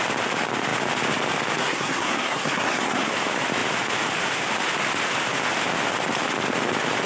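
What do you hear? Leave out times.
Heavy rain falling steadily on trees and leaf-covered ground: an even, dense hiss of countless drops.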